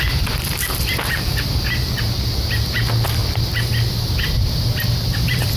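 Parent songbirds giving short, sharp alarm calls over and over, about two a second, agitated at people and a dog close to their fallen fledglings.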